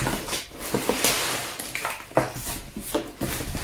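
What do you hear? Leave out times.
Rustling and light knocks of a large cardboard box and its packing as dolls are handled inside it, a quick irregular run of crinkles and taps.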